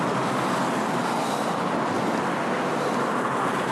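Steady street traffic noise from passing cars, an even hum with no separate events.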